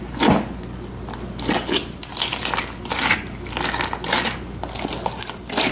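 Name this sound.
slime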